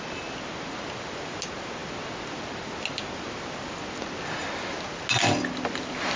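A few faint clicks from a small circuit board and soldering iron being handled, then a much louder knock and clatter about five seconds in.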